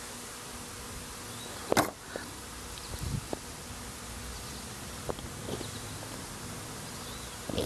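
Small handling sounds of seeds being set into rockwool cubes by hand: one sharp tap about one and a half seconds in, then a few light clicks, over a low steady hum.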